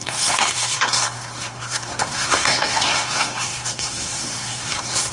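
Paper pages of a handmade journal being turned and smoothed by hand: soft rustling and rubbing with scattered light taps, the sharpest click about half a second in.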